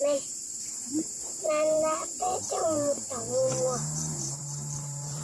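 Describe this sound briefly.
Small children's high-pitched voices and a woman's voice talking in short exchanges, over a steady faint high hiss.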